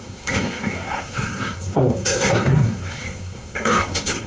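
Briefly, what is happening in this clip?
A metal spatula clinking and scraping against a kadai while turning vegetable chops deep-frying in oil. There are a few sharp knocks.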